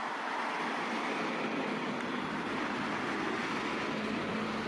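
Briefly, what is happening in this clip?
A vehicle passing close by on the street.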